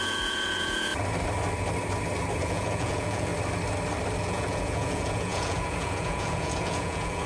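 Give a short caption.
Bench belt-and-disc sander running with a steady whine as a plywood piece is held against its disc.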